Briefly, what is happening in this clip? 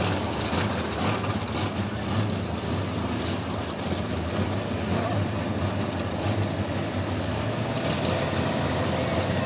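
Carbureted Fox-body Ford Mustang drag car with an automatic transmission idling at the starting line.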